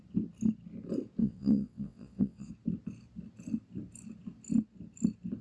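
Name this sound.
cat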